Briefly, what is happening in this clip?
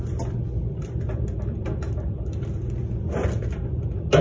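Forks scraping and clicking as they pull baked spaghetti squash flesh into strands: scattered soft scrapes.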